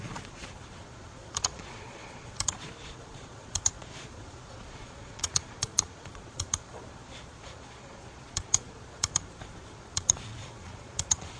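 Computer mouse clicking: sharp separate clicks every second or so, several of them quick double clicks.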